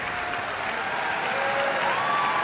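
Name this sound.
applause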